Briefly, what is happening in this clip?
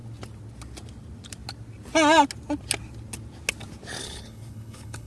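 Hands slapping, clapping and brushing against each other and against clothing during fast sign language, heard as scattered short taps and rustles over a steady low hum.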